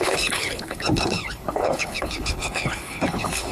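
Water splashing and dripping as a wet fishing net is pulled into a small wooden boat, with a few brief knocks. Many small birds chirp steadily.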